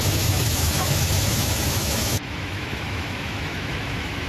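Ginger, onion, garlic and tomato sizzling in hot oil in a wok, a steady hiss, with a spatula stirring and scraping through them at first. The hiss drops suddenly to a softer level a little over halfway through.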